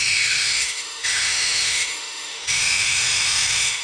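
Angle grinder cutting off the steel studs of a brake booster, the grinding coming in stretches that drop and pick up again abruptly about a second in, around two seconds, and near the end.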